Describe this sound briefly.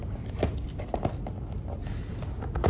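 Hands opening a small cardboard phone box and breaking its seal: faint scraping and light clicks of cardboard.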